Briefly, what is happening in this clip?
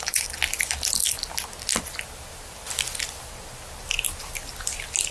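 A Pomeranian dog chewing mouthfuls of soft chicken dakgalbi, close up.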